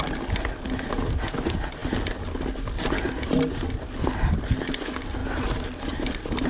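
Mountain bike ridden over a rocky dirt trail: tyres crunching over dirt and stones, with uneven rattles and knocks from the bike, and one sharp knock about three seconds in.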